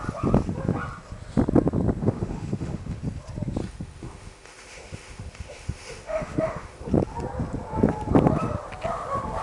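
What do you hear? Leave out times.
Dogs barking on and off, with close rustling and knocking from handling.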